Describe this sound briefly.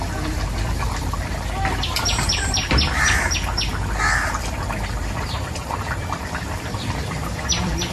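Birds calling.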